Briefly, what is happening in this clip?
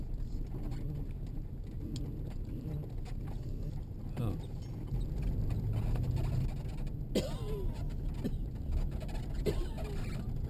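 Vehicle driving slowly on a gravel and dirt road, heard inside the cabin.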